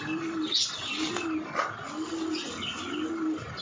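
Clear plastic bag crinkling in a few brief bursts as tomatoes are taken out of it by hand. Under it, a low cooing call repeats evenly about once a second.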